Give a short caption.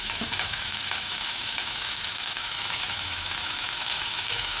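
Chopped garlic, carrots, beans and green peas sizzling in hot oil in a nonstick saucepan while a plastic spatula stirs them, with light scrapes and taps on the pan now and then.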